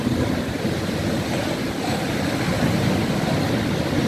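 Steady wind rumbling on the microphone over the wash of choppy sea, with waves breaking against a stone seawall.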